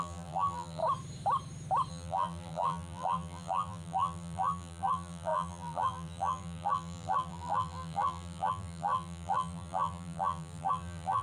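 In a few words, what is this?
waterhen call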